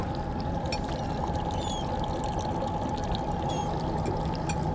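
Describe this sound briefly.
Steady rush of running water, like water pouring, with faint, short high chirps scattered over it.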